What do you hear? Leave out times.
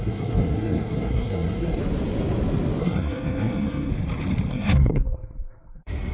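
Sea waves surging and breaking over rocks right at the microphone, with wind buffeting it. The sound turns more muffled in two steps as the camera is splashed with seawater.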